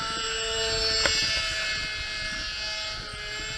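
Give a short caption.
RC plane's propeller motor whining steadily in flight.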